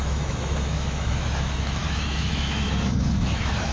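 Steady low rumble, with a brief low thump about three seconds in as the condensate in a steel drum catches fire.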